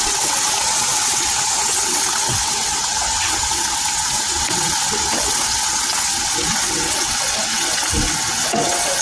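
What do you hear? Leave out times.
Bitter gourd rounds deep-frying in a pan of hot oil, a steady faint sizzle, with a few short clinks of a metal slotted spoon against the pan as the pieces are turned.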